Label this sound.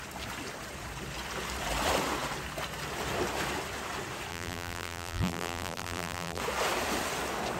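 water splashing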